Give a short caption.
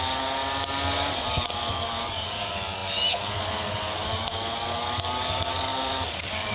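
Kart engine running flat out, heard from onboard.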